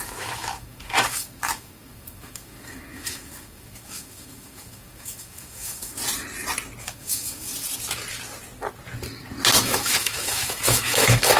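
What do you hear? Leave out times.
Stiff paper and card pages of a handmade junk journal being turned and handled, rustling and crinkling in irregular clusters with quieter pauses between.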